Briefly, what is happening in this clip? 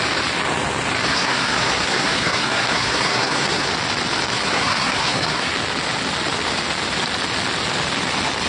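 Rain falling steadily, an even hiss of drops on the surroundings.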